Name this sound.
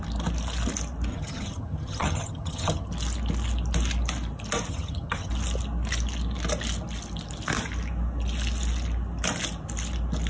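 food spreading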